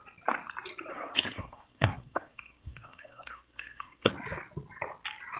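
A child chewing rice eaten by hand, with irregular wet mouth smacks and clicks, and soft squishes of fingers pressing rice on the plate.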